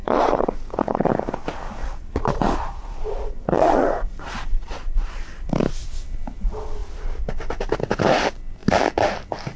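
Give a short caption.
Boots crunching through deep, powdery snow in slow, uneven footsteps.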